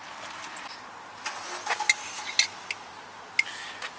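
Car-park background noise with a few light, scattered clicks and knocks.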